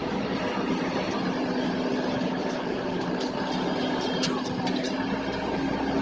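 Rice combine harvester's engine running steadily while the machine is bogged in deep paddy mud and cannot drive out. Its steady low note breaks off shortly before the end.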